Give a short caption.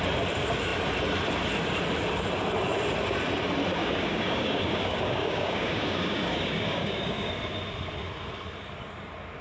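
SU46 diesel locomotive running as it approaches and passes.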